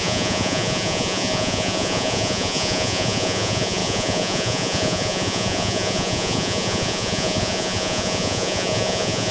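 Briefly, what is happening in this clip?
Steady machinery hum with a constant whine, typical of air-handling and ventilation equipment running in a plant room, with a few faint clicks and knocks scattered through it.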